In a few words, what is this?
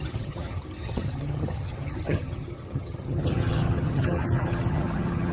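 outboard motor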